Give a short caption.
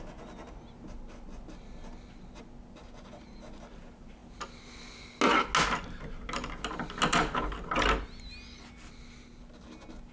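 Soft pastel pencil scratching faintly on paper.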